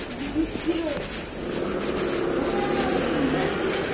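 A motor scooter running as it rides along a cobbled lane toward the listener, over a continuous rubbing, scraping street noise.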